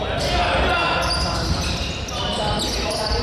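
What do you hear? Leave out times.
Basketball game sounds in a large hall: a ball bouncing on the wooden court, with players' shouts and calls, all echoing.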